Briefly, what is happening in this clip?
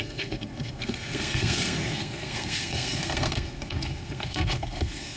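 Plastic center console trim of a Toyota RAV4 being pried and pulled loose with a plastic trim removal tool: scattered sharp clicks and snaps as clips let go, with scraping and rubbing of plastic in between.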